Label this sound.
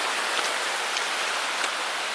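waterfall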